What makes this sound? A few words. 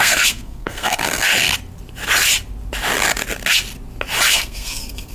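knife scraping chalk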